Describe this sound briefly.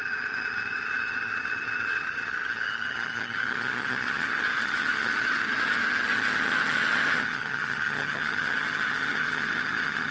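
Motorcycle engine running while riding, its pitch rising and falling repeatedly with the throttle, under a steady rush of wind noise.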